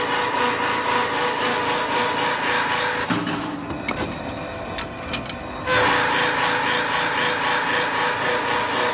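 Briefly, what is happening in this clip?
Wooden pickaxe-handle shaping machine running, its rotating cutter head cutting a wooden handle blank with a loud, steady cutting noise and a constant tone.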